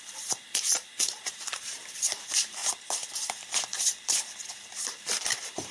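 A deck of oracle cards being shuffled by hand: a run of quick, irregular light snaps and flicks as the cards slide against each other.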